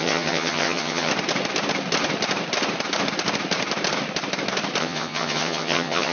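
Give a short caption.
Several assault rifles firing rapidly at once.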